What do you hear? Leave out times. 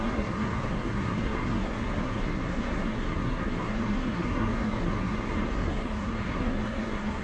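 Inside the cabin of a Boeing 777-300ER taxiing, beside its GE90-115B engine running at idle. A steady hum with a low rumble from the aircraft rolling along the taxiway, unchanging throughout.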